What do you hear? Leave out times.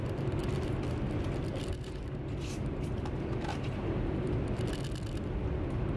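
Steady rumble of a high-speed train heard from inside the passenger carriage, with a few light clicks over it.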